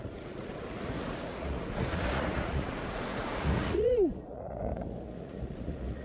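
Wind rushing over the microphone together with the rush of water and swell while wing foiling, swelling louder through the middle. A little past halfway a brief whistling tone rises and falls.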